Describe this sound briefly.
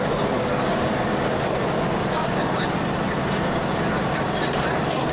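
Inside a Volvo B10BLE single-deck bus running at speed: steady engine drone and road noise.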